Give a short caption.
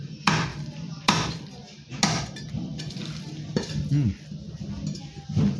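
A large curved chopping blade striking a wooden butcher's block while chicken is cut up.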